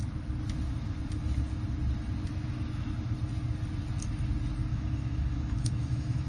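A steady low rumble, with about half a dozen faint, sharp ticks scattered through it from pliers and fingertips working a small plastic key hinge into a laptop keyboard.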